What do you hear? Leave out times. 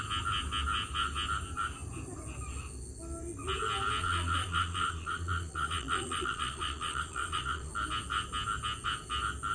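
Chorus of many frogs calling after rain.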